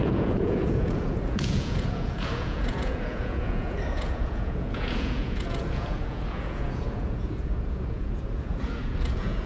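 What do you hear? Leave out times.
Stamps, jump landings and falls of a changquan wushu routine thudding on a carpeted competition floor: about a dozen irregular thumps, several in quick pairs, over the murmur of voices in a large hall.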